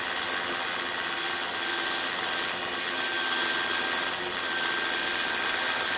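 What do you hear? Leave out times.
Lathe-turning tool cutting the outside of a large jacaranda bowl spinning on a wood lathe: a steady hiss of shavings coming off over the lathe's hum, swelling and easing as the cut goes on.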